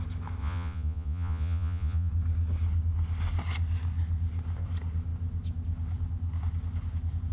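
Small go-kart engine idling with a steady low rumble, with fabric rustling and light clicks as a folding camp chair is pulled from its bag and unfolded.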